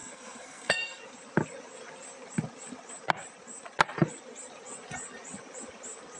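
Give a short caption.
Honeybees buzzing around an opened log hive.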